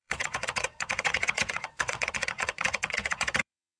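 A rapid run of sharp clicks like typing on a keyboard, several a second, in short runs with brief pauses. They stop shortly before the end.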